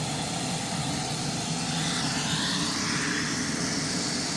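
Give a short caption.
Steady turbine aircraft noise on an airport ramp.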